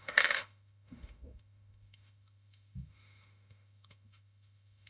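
Light plastic clicks of a model-kit sprue being handled and snipped with sprue cutters. A short rustle comes about half a second in and a soft knock about three seconds in.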